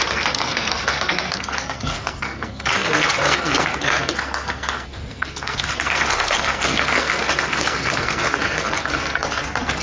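Audience applauding, easing off briefly about four and a half seconds in and then picking up again, with some voices heard through the clapping.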